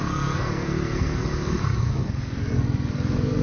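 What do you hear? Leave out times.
Onboard sound of a 150 cc single-cylinder underbone motorcycle being ridden: the engine pulls with its pitch rising several times as it accelerates through the gears, over a heavy steady low rumble.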